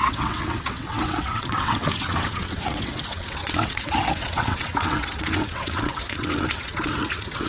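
Water trickling and splashing, with dogs moving about.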